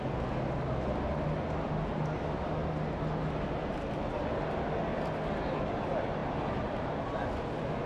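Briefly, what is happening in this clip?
Steady crowd hubbub: many indistinct voices over a low, steady hum.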